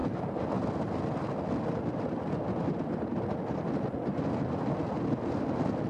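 Strong wind buffeting the microphone: a steady, loud rushing noise without a break.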